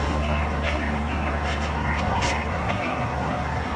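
Small birds chirping, short quick notes and little gliding calls, over a steady low hum, with a few sharp clicks around the middle.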